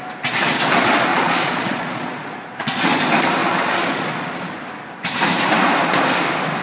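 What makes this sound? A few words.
packing machine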